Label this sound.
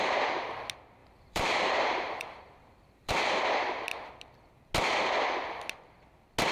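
pistol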